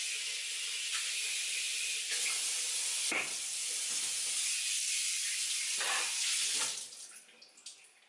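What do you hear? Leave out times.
Kitchen tap running steadily into the sink while a pan is washed, with occasional knocks and clatter of cookware against the sink.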